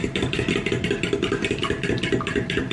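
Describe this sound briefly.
Eggs and liquid cream being beaten by hand in a ceramic bowl, the utensil clicking rapidly against the bowl's sides.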